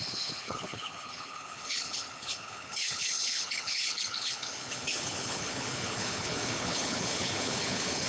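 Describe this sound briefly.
KTM ETS electric trainset pulling out of the station: a whine rising in pitch as it gathers speed, over wheel and rail noise.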